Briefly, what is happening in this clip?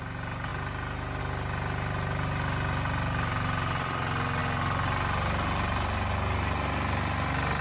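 WEIMA walk-behind tractor's single-cylinder diesel engine running as it pulls a trailer.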